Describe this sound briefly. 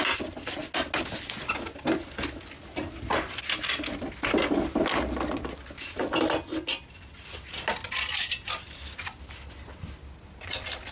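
Irregular metal clinks, knocks and scrapes as steel parts of a Riga 12 moped, its rear shock absorber and front fork pieces, are unbolted and handled by hand.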